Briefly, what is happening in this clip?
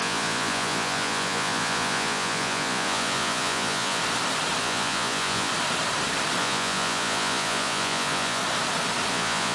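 Waterfall pouring into a shallow river pool: a steady, unbroken rush of falling water.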